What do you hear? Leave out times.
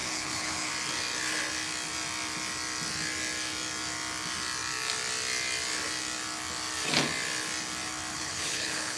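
Electric pet hair clippers running steadily with a constant buzz while trimming a dog's coat, with a few short knocks.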